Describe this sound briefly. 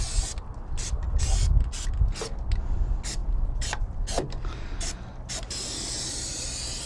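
Aerosol spray-paint can hissing in repeated bursts.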